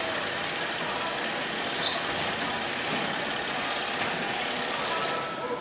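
Granulated sugar pouring from a bagging-machine hopper spout into a sack, a steady rushing hiss that cuts off shortly before the end, over the steady hum of factory machinery.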